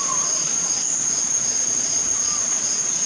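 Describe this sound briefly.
Steady, high-pitched insect chorus.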